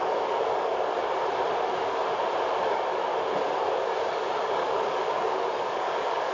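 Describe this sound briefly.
Passenger carriage of a train running at speed, heard from inside: a steady rumble of wheels on the rails.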